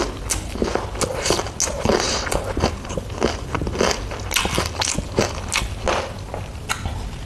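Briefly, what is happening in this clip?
Close-miked chewing and biting of food, with many short crunchy clicks.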